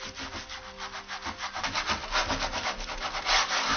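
A baren rubbed in quick back-and-forth strokes over paper laid on an inked woodblock, a rapid, scratchy rubbing that grows louder after about two seconds. This is the hand-burnishing that transfers the gray undertone block onto the print.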